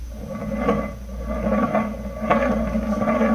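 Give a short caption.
A homemade ring tippe top spinning on a wooden tabletop, its edge rattling and scraping against the wood as it wobbles. The rattles come in pulses that grow faster and louder, over a low steady hum.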